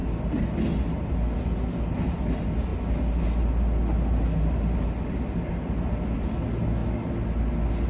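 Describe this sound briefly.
Shin-Keisei Line electric train rumbling steadily, heard from behind the driver's cab.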